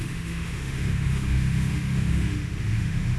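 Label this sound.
rumble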